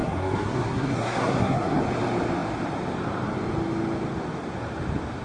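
First-generation Subaru Forester driving through a muddy bog hole: water rushing and splashing around the car as it pushes a bow wave, with the engine's hum underneath. The splashing swells about a second in.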